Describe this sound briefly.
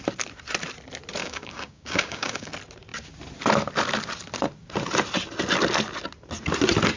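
Unboxing handling noise: plastic hardware bags crinkling, a cardboard accessory box being set back in the carton, and sheets of polyethylene foam packing rustling as they are lifted out. Irregular rustles come with a few sharp knocks.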